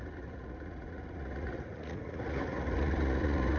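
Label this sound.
motorcycle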